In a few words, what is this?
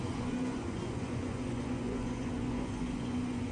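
machine hum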